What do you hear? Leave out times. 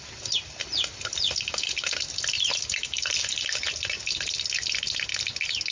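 Dried red chillies sizzling and crackling in hot oil in a kadai.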